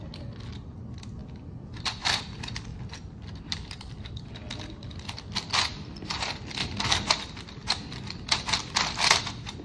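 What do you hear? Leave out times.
Plastic clicking and clacking of a TimeMachine puzzle cube, a 2x2 with numbered dials, as its layers are turned by hand: irregular runs of quick turns broken by short pauses.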